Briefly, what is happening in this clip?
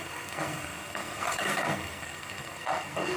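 Light clinks of a steel slotted spoon against the frying pan and a plate as a fried puri is lifted out and set down.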